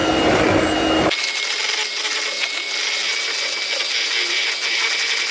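Kraftline electric hand mixer running steadily, its metal beaters whisking egg and sugar in a plastic bowl. It makes a motor whine that shifts to a lower pitch about a second in.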